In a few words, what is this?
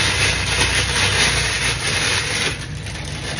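rustling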